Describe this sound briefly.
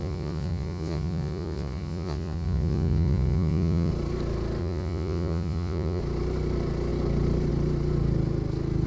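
Suzuki Gixxer motorcycle engine running at low speed on a rough dirt track, its sound swelling and dipping with the throttle.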